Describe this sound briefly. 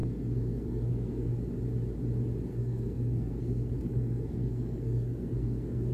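Miller package air conditioner running, heard at an air register: a steady rush of air with a strong, even low hum under it.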